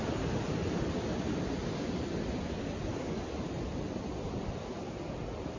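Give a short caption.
Small ocean surf breaking on a sandy beach and washing up the shore.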